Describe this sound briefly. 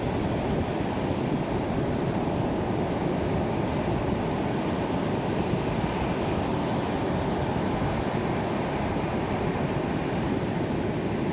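Surf breaking and washing up on a sandy beach in strong wind, with the wind rumbling on the microphone: a steady, loud, low rush with no breaks.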